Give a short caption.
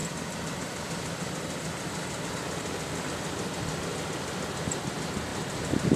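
Pickup truck's 3.9 L V6 gas engine idling.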